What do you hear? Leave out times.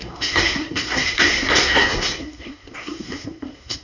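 Irregular rubbing and scraping noises, with two sharp knocks.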